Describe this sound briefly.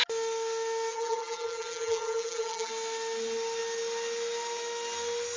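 Handheld trimmer router running at speed and cutting a groove through the HPL laminate into the plywood of a door: a steady high whine over the hiss of cutting.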